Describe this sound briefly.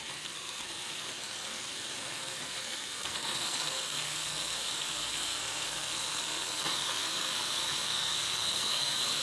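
Brushless electric motor spinning a three-speed model-car gearbox and the raised wheels in first gear, a steady electric whir.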